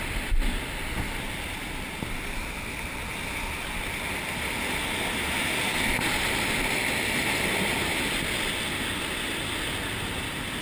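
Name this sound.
ocean waves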